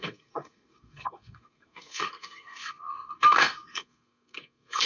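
Cardstock and craft tools handled on a desk: small clicks and paper rustles, then a brief squeak and a sharp snap about three and a half seconds in, a Stampin' Up Label Me Lovely hand punch cutting a label shape from white cardstock. Another sharp click comes near the end.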